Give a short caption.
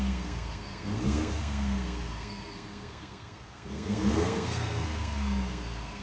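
The 2019 Ford F-150's engine and exhaust, heard from behind the truck.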